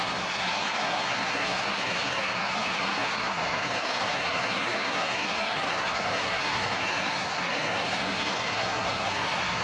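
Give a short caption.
Boeing 777-300ER's twin GE90-115B engines at takeoff thrust: a steady jet roar through the takeoff roll and climb-out.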